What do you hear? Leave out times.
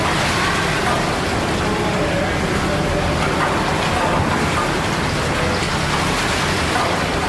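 The 1858 Hawthorn steam beam pumping engine running, a steady hiss and low machinery hum with no distinct knocks, under indistinct voices murmuring.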